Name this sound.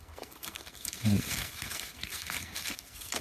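leaves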